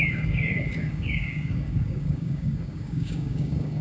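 Steady low rumble of distant traffic, with three short, high chirps falling in pitch in the first second and a half.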